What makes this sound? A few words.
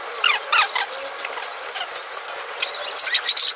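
ratchet wrench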